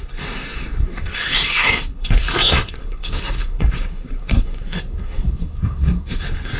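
Rustling and light knocks of a handheld camera being moved about in a small room, with a couple of short breathy hisses about two seconds and two and a half seconds in.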